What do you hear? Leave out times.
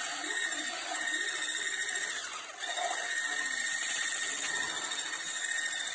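BSTY 500-watt electric hand blender running with its whisk attachment in a stainless steel bowl of eggs.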